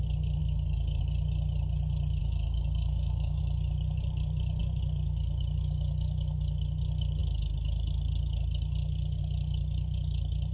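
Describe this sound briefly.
1972 Toyota FJ40's 2F straight-six engine running steadily under load as it drags logs through snow, with a steady high whine above the low rumble. The sound slowly fades as the truck moves away.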